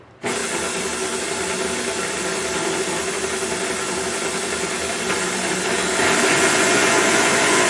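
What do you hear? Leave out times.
Tilt-head stand mixer with a wire whisk whipping heavy cream in a steel bowl toward peaks.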